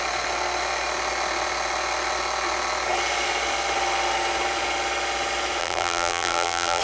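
Electric stand mixer running steadily on low speed, its beater stirring a thin bread batter to incorporate the added ingredients. Its tone changes slightly about five and a half seconds in, and there is a brief click near the end.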